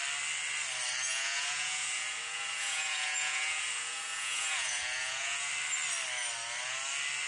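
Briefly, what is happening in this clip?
Brush cutter engine running while mowing grass and weeds.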